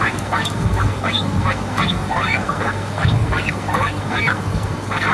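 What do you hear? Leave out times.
Several guinea pigs crunching and chewing raw broccoli, a dense patter of small bites.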